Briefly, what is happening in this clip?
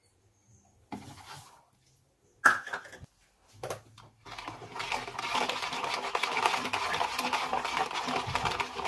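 A utensil stirring milk in a plastic jug.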